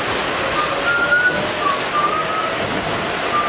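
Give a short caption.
R68 subway car running through the tunnel as it pulls away.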